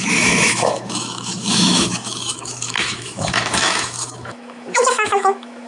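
A screwdriver scraping and chipping at a plaster dig block, with a single sharp click about two and a half seconds in.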